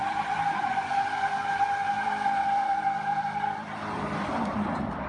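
Vehicle tyres squealing steadily over the engine running under load; the squeal stops about four seconds in, leaving the engine and a rough rushing noise.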